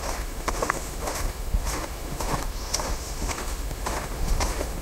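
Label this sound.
footsteps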